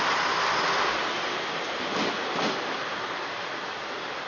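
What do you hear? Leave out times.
JR East diesel railcar train rolling past and moving away.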